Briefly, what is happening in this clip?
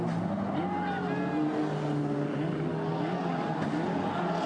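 Engines of several banger-racing cars revving unevenly together, pitches rising and falling as the cars push and shunt against one another in a pile-up.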